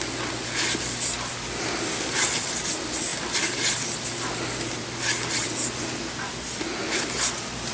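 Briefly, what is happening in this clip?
Magic: The Gathering cards being leafed through by hand, each card slid off the stack onto another: an irregular run of short, dry card-stock sliding and flicking sounds, with a low steady hum underneath.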